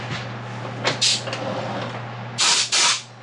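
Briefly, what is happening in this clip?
A tractor's air filter and its housing being handled at a workbench: a few brief scuffs and knocks.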